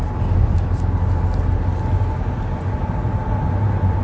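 A car driving at highway speed, heard from inside the cabin: a steady low rumble of road and engine noise, with a faint steady whine above it.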